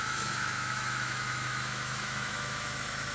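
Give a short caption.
Small cordless chainsaw running as it carves detail grooves into a cedar stump, its motor whining steadily.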